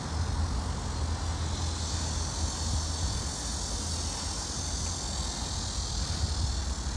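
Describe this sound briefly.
Steady outdoor background noise.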